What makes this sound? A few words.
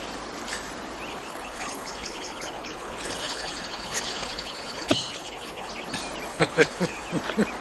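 horseshoe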